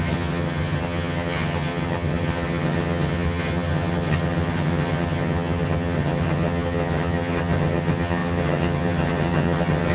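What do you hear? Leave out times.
Freight train of covered hopper cars rolling past close by: a steady rumble with the clatter of steel wheels on the rails.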